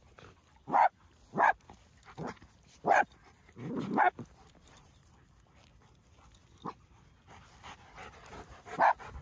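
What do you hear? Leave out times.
Dogs barking at play in short sharp barks.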